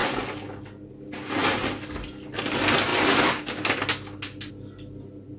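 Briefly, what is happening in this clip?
Plastic bag of grated cheese rustling and crinkling several times as the cheese is shaken out over pasta in a pan, with a faint steady hum underneath.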